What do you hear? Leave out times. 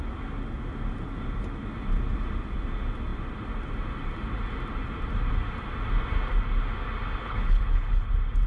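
Road and engine noise inside a moving car's cabin.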